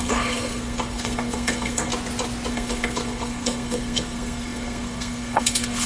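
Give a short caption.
Scattered clicks and knocks of small metal pump parts being handled, set down and fitted into a bench vise, with a couple of short rustles. A faint steady hum runs underneath.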